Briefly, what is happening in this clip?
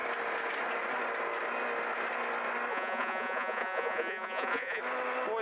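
Lada VAZ 2108 rally car's four-cylinder engine running hard at high revs, heard from inside the cabin over tyre and gravel road noise. The engine pitch holds fairly steady, with slight rises and dips.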